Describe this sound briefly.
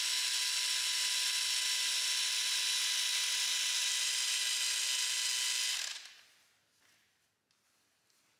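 Small long-neck polishing machine running at a steady speed with a high whine, its pad working a gloss-black engine cover panel.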